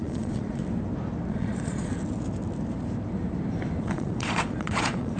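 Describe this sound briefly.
Pepper grinder being twisted, grinding black pepper.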